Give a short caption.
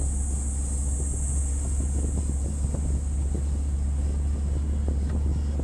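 Steady low rumble of a vehicle's engine and tyres heard inside the moving cabin, with small scattered rattles and a constant high hiss over it.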